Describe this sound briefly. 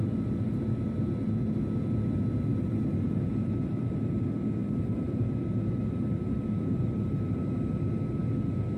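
Airliner cabin noise on final approach: a steady low rumble of engines and airflow with a thin, constant high whine over it.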